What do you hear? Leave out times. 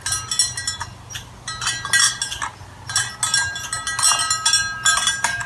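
A cowbell at the top of a climbing rope, rung over and over in clanking bursts.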